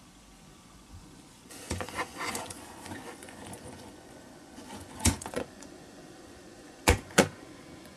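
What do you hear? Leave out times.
Small metal and plastic parts of a diecast toy Jeep handled and fitted together by hand, with a small tool.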